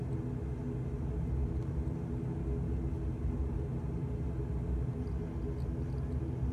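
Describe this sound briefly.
Cabin sound of an ATR-72's turboprop engine and propeller running while the aircraft taxis, heard from a window seat beside the propeller: a steady drone with several humming tones over a deep rumble.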